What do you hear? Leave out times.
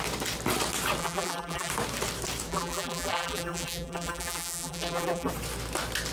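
A cardboard record mailer's brown paper and plastic wrapping being handled and torn open by hand: irregular crinkling and crackling.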